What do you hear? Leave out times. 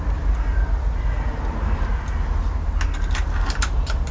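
A thin screwdriver clicking and scraping against the steel steering rack housing held in a bench vice.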